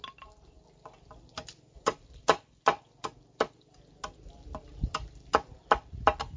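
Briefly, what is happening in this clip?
Billhook blade chopping and shaving a wooden stick to a point.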